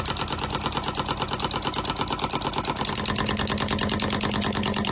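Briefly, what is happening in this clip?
Small gas-fired model steam engine running fast, its oscillating brass cylinder making a rapid, even beat.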